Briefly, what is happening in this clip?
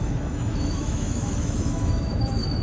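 Hyundai New Super Aero City city bus heard from inside the cabin.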